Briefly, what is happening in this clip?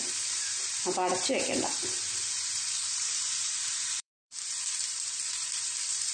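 Metal spatula stirring and scraping chopped bitter gourd around a metal kadai in repeated strokes, over a soft sizzle of frying.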